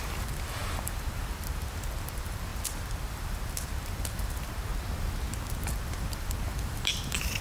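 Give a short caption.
Wood fire crackling in a camp stove: sparse sharp pops and clicks.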